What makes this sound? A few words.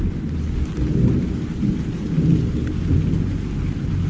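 thunder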